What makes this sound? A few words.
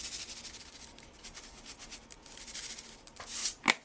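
plastic packaging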